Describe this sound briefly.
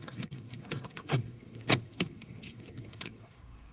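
Hard plastic dash trim being handled and pressed into place around a car stereo head unit: an irregular run of clicks and knocks.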